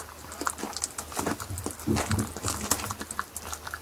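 A goat biting and chewing the soft flesh of a ripe jackfruit at close range: a run of irregular wet clicks and crunches, densest a little after halfway through, over a steady low hum.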